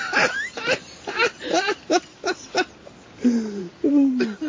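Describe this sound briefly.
Hearty human laughter.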